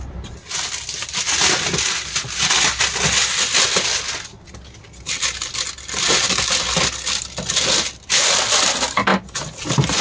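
Plastic mailing bag being torn open and pulled off a cardboard box, in irregular bursts of tearing and crinkling with a brief lull about four and a half seconds in.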